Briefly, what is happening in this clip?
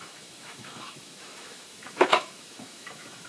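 A dog playing with a small toy owl ornament, pouncing on it and batting it about: a few short, sharp knocks.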